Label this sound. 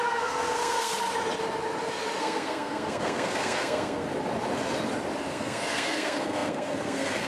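freight train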